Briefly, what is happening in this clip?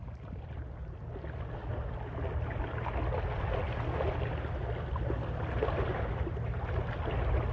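Steady outdoor ambience of wind and sea.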